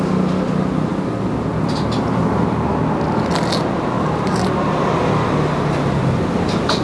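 Steady low engine hum that holds on without a break, with a few faint clicks over it.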